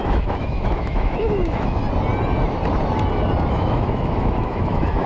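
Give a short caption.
Wind rushing over the microphone of a camera on a galloping jockey, with a racehorse's hoofbeats thudding on turf throughout and occasional voices from the riders.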